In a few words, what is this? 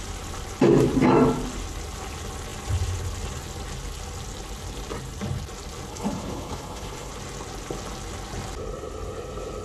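frying pan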